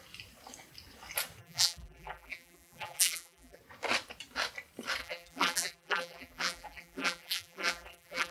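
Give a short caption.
Close-miked eating sounds of a person with a mouthful of Indomie Mi Goreng instant noodles.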